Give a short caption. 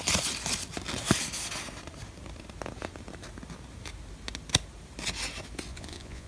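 Folded paper inserts from a gashapon capsule being handled and unfolded.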